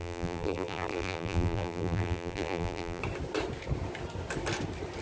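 Plastic model-kit parts being handled and set down on a tabletop. A handful of sharp, irregular clicks and taps sit over a low rumble of handling noise.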